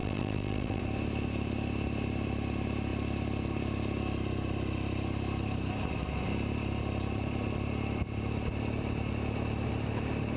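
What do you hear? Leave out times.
Triumph Thruxton's parallel-twin engine running at a steady throttle while the bike is held leaned over through a long continuous turn.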